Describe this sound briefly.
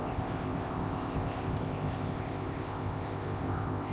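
Steady outdoor city background noise: a constant rumble of distant traffic with a low, even engine hum.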